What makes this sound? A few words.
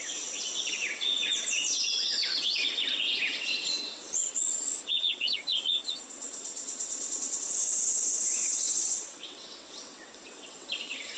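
bird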